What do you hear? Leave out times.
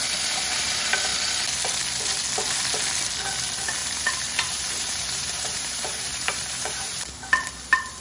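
Cubed tofu sizzling as it fries in oil in a ceramic-coated frying pan.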